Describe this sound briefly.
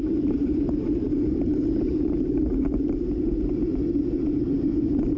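Steady, loud rumble of wind and tyre noise on a bicycle-mounted camera while riding, with scattered small clicks and rattles.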